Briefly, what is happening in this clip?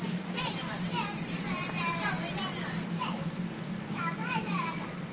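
Children's voices calling and shouting in the distance, over a steady low hum.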